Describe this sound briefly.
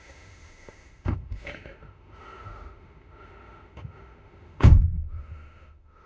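Driver's door of a 1979 Chrysler New Yorker being pulled shut from inside.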